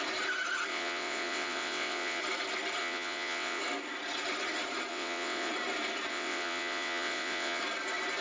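A 4x4 mud truck's engine running loud and steady at an unchanging pitch, heard from inside the caged cab as the truck moves slowly.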